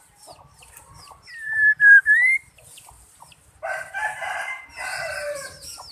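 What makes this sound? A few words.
rooster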